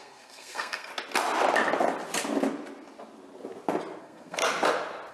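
Homemade cardboard pinball machine in play: a ball launched by the spring plunger rolls across the cardboard playfield with several sharp knocks as it hits the flippers and walls.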